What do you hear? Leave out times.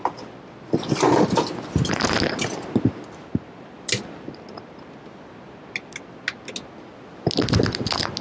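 Handling noise from someone fetching and plugging in a HackRF software-defined radio and its USB cable.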